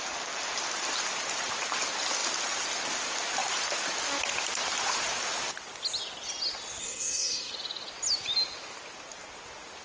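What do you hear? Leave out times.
Steady outdoor rain hissing on foliage, with scattered sharp drip ticks.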